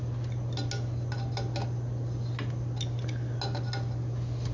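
A small wrench tightening a pipe fitting on an engine, making light metal-on-metal clicks at uneven intervals, about a dozen in all. A steady low hum runs underneath.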